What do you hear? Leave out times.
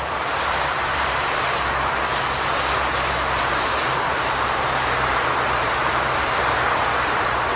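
Boeing 747-8F freighter's four GEnx-2B turbofans at takeoff thrust: a steady jet rush with a low hum beneath it, slowly growing louder as the aircraft lifts off and climbs.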